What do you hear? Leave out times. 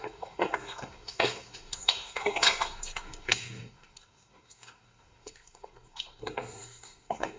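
A baby chewing and sucking on a plastic teething toy, with irregular clacks and rattles as the toy's rings knock against the plastic high-chair tray.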